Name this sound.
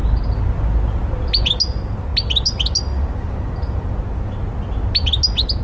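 goldfinch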